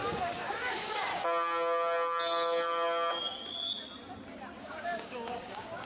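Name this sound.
buzzer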